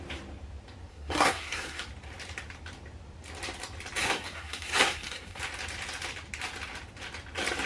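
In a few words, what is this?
plastic packet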